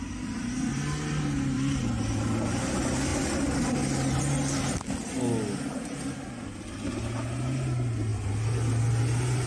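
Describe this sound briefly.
Toyota Hilux pickup's engine revving up and down again and again while the truck spins donuts, over the steady noise of its tyres tearing through grass and dirt.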